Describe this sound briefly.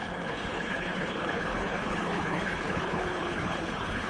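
Prameks diesel multiple unit rolling slowly past at close range: a steady rumble of engine and wheels with a wavering whine.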